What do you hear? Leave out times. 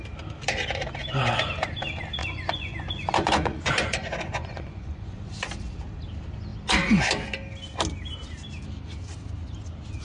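Irregular metal clicks and clinks of pliers and drum-brake hardware: the adjuster spring is being hooked in and the star-wheel adjuster fitted between the shoes. Birds chirp now and then in the background.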